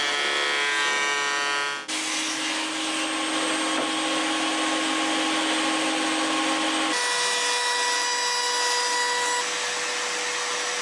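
Electric woodworking machines running in a run of short clips joined by abrupt cuts, beginning with a Femi planer-jointer surfacing a wooden board. Each clip is a steady running noise with a steady tone, and the tone changes suddenly about two, seven and nine and a half seconds in.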